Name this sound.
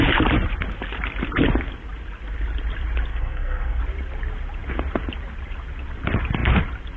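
stream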